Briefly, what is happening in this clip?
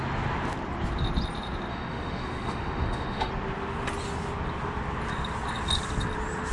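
Wind rumbling on the microphone over a steady distant engine hum.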